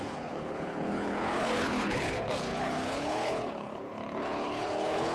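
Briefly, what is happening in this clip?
A string of cars accelerating hard past one after another. Each engine revs up with a rising exhaust note, several times over.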